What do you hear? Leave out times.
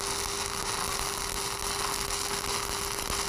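Stick (shielded metal arc) welding with a 1/8-inch 7018 electrode at 125 amps, dragged along a cap bead: the arc gives a steady, dense crackle, with a steady hum under it.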